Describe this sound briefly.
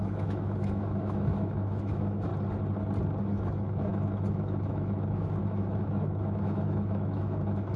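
LG DirectDrive front-load washing machine tumbling a waterlogged heavy carpet: a steady low motor hum with water sloshing in the drum.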